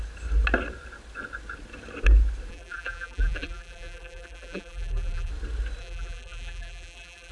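Low rumble of wind and handling noise on a moving camera's microphone, broken by several sharp knocks and bumps, the loudest about two seconds in.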